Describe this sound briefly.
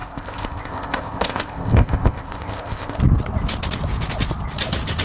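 Battery-powered pole hedge trimmer running steadily.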